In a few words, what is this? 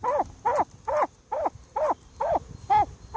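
animal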